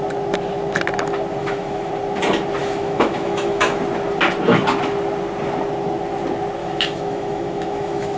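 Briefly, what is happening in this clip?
Steady electrical hum in the cab of an NS MAT64 electric train, with scattered light clicks and knocks.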